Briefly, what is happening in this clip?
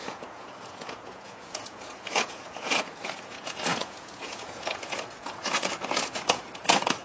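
Chicken wire mesh rattling and clicking in irregular bursts as it is twisted and pressed into place by hand.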